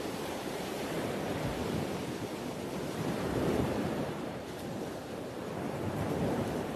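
Ocean surf: waves washing in and drawing back, the rush rising and falling in slow swells.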